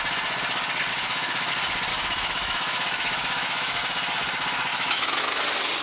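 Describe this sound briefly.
Woodland Mills HM126 portable bandsaw sawmill running, its gas engine driving the band blade as it saws along a log.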